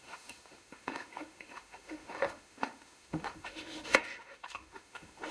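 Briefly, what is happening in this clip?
Close-up eating sounds: irregular crunching and chewing of pig ear cartilage and raw vegetables.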